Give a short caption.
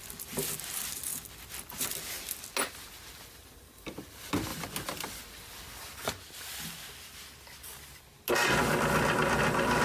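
Steel nail setter being abraded by hand, most likely with a file.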